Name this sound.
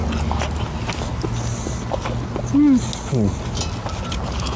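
campfire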